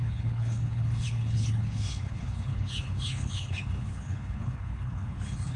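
A songbird singing quick runs of three or four short, high, downward-slurred notes, twice, with a single note near the end, over a steady low hum.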